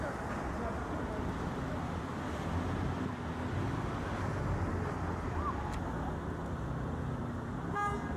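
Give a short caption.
Steady street traffic noise.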